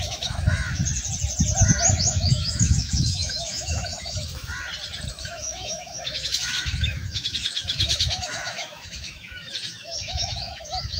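Small songbirds chirping and twittering in bursts of quick high trills, with a weaker lower warbling call and an uneven low rumble underneath.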